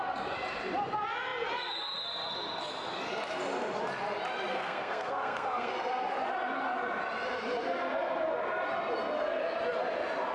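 A basketball is dribbled on a hardwood gym floor amid continual overlapping shouting from players and spectators, which echoes in the gym. There is a brief high squeak about two seconds in.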